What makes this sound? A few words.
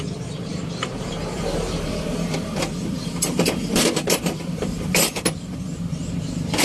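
hand tools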